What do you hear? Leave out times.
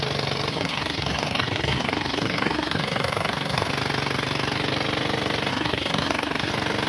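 Old Petter diesel engine running steadily at a fast, even beat, powering a tubewell water pump.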